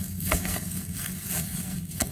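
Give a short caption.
Pointed hand digging tool jabbing into dry soil and leaf litter: about eight sharp strikes at uneven spacing while digging out a wild yam tuber.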